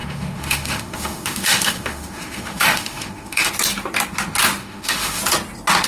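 Irregular sharp clicks and taps of a plastic-packaged phone case being handled and opened, the loudest about one and a half and two and a half seconds in.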